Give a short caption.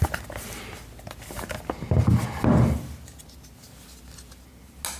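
A cardboard watch box handled by hand: scattered scrapes, taps and clicks of fingers and cardboard.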